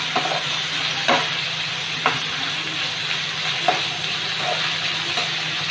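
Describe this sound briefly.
Chicken pieces sizzling in a hot non-stick pan, being dry-fried until their water cooks off, with a steady frying hiss.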